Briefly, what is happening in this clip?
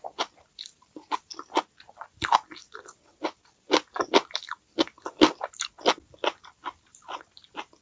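Close-miked eating sounds.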